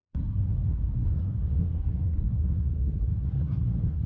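Kawasaki Vulcan 1700 Vaquero V-twin motorcycle riding along, its engine a steady low rumble mixed with wind buffeting the microphone; it cuts in suddenly from silence right at the start.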